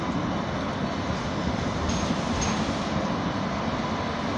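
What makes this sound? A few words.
tram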